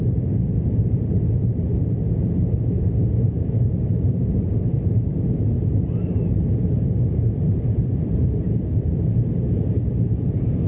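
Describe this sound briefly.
Steady low rumble inside the cabin of an Embraer 175, from its GE CF34-8E turbofan engines and the airflow over the fuselage during the climb after takeoff.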